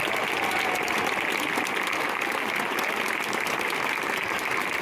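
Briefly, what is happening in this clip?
Large football stadium crowd applauding steadily, with a constant wash of crowd noise, as the home supporters salute their team's win at the final whistle.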